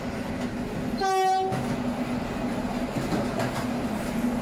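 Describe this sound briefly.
Passenger train running along the track, a steady rumble of wheels on the rails heard from a carriage window behind the PKP Intercity locomotive.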